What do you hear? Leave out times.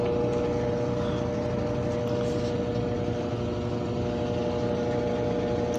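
Brastemp 12 kg top-loading washing machine in its intermediate spin cycle: the motor and spinning basket run at a steady speed with a steady hum and a few faint ticks.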